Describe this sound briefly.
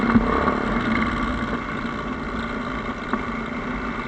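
Yamaha Ténéré adventure motorcycle's engine running steadily while riding a rough dirt track.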